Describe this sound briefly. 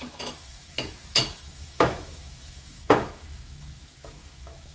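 Chopped onions and tomato paste sizzling steadily in oil in a stainless steel frying pan while being stirred.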